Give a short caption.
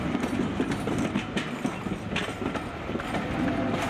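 A line of passenger coaches rolling past close by: a steady rumble and rattle of the wheels on the track.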